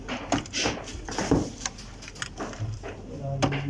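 Scattered small plastic clicks and knocks as flat ribbon cables are worked loose from their connectors inside an Epson LQ-310 dot matrix printer, with one sharper knock a bit over a third of the way in.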